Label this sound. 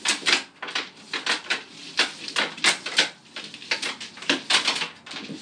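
mahjong tiles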